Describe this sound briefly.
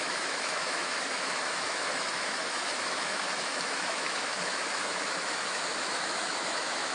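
Shallow mountain stream running over rocks and pebbles, a steady rushing of water that does not change.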